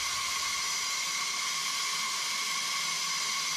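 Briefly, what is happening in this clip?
Safety valves of a third-scale Burrell showman's traction engine blowing off steam: a steady loud hiss with a faint whistling tone, the sign that the boiler has reached its set blow-off pressure of about 170–180 psi.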